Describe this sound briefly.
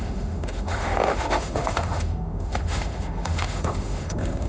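Soft paper scraping and a few light taps as a picture book's page is turned and the book handled, over a low steady hum.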